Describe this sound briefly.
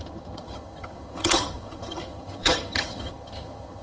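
Sharp wooden snaps and clicks of thin laser-cut plywood ROBOTIME model-kit parts being pressed out of their sheet and fitted together.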